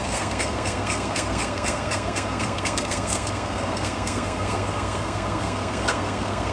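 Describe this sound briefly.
Fine pen scratching across paper while inking a manga page.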